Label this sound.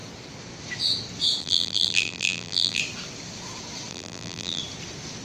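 bird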